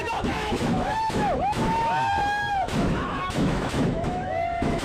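Fireworks going off at close range: a dense run of loud bangs and crackle, with shrill tones that rise and fall, several at a time.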